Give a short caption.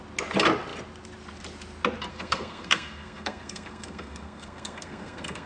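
Tools and metal parts knocking and clinking every now and then, over a steady low hum.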